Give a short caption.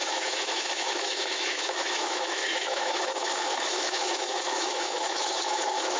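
Handheld shower head spraying a small stream of water onto the head and hair as the soap is rinsed out, a steady hiss of running water with hands rubbing through wet hair.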